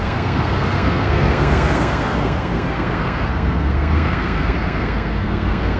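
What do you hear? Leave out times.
Road traffic.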